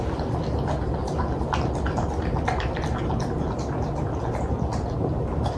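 Elderly golden retriever eating from a bowl, slowly and between rests: faint, irregular wet clicks of chewing and licking over a low steady hum.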